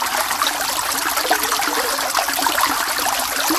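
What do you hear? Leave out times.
Small mountain stream of snowmelt water running and burbling, a steady rush of water with fine splashing detail.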